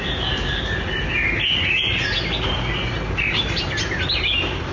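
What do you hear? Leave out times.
Caged red-whiskered bulbuls chirping and singing in short, repeated phrases.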